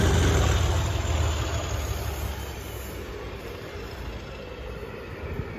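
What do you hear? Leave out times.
HNRail Class 37 diesel locomotive 37405.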